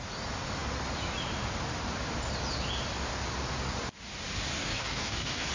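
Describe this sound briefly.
Outdoor park ambience: a steady rustling breeze with small birds giving high, thin chirps several times.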